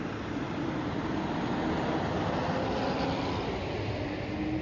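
Vehicle driving along a road: steady road and engine noise with a faint engine hum, swelling slightly in the middle.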